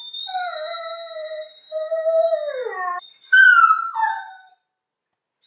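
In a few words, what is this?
dog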